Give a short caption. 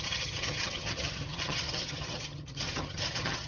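Small hard parts rattling and clattering as someone rummages through a container of them.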